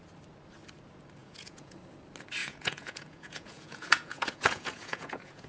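Pages of a paper booklet and leaflets flicking and rustling as they are leafed through by hand, in short scattered strokes, the sharpest snap a little over three and a half seconds in.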